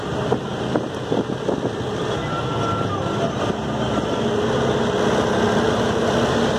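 Bus engine and road noise heard from inside the cabin: a steady low drone that grows a little louder through the clip.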